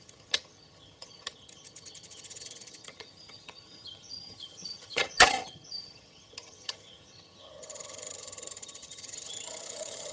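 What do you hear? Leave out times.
Metal clicks and taps of a pedal wrench and pedal while the right pedal is threaded into the crank arm of a Giant XtC Jr. 20" kids' mountain bike.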